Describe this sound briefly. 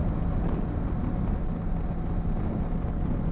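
Kawasaki Versys 650's parallel-twin engine running steadily at highway cruising speed, with a constant low hum and heavy wind rumble on the microphone.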